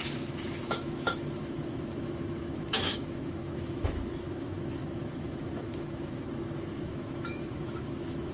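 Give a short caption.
Metal spatula stirring vegetables in a wok.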